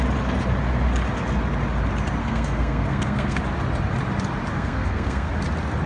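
Steady low rumble of a moving transit vehicle, with scattered faint clicks and rattles. A louder hiss cuts off right at the start.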